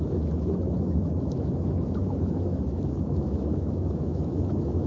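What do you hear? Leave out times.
Steady underwater ambient noise, a low rumble and hiss with a faint low hum, with no bubbles or other distinct events.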